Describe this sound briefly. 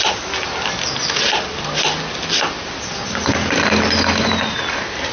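Cleaver chopping fried breaded pieces on a wooden board.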